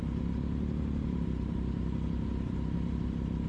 Sound effects > Other mechanisms, engines, machines
clip prätkä (3)
Description (Motorcycle) "Motorcycle Idling: distinctive clicking of desmodromic valves, moving pistons, rhythmic thumping exhaust. High-detail engine textures recorded from close proximity. Captured with a GoPro Hero 4 on the track at Alastaro.The motorcycle recorded was a Ducati Supersport 2019."
Motorcycle, Supersport